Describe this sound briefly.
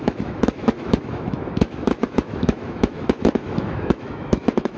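Fireworks display.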